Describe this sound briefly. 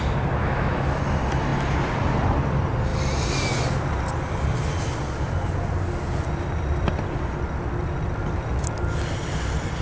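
Outdoor evening ambience: a steady low rumble.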